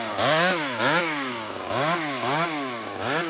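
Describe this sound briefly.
Homelite XL76 two-stroke chainsaw idling.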